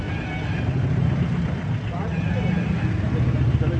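A vehicle's engine idling close by as a steady low hum, with people talking in the background.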